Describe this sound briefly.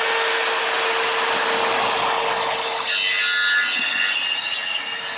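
Scattered knocks and clatter of wooden boards being handled.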